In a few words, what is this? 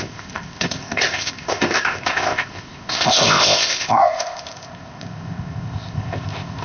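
dog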